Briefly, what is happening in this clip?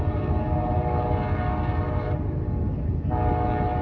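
Nathan K5LA five-chime air horn on a Union Pacific SD70ACe-T4 locomotive sounding long, long, short, long, the grade-crossing signal.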